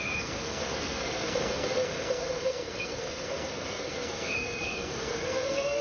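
The steady hissing rush of many fountain fireworks burning on a tall kambam firework tower and along the ground. Over it run a wavering lower whistle and several short high whistles.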